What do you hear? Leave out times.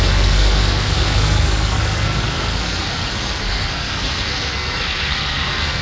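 Motor vehicles driving along a flooded street.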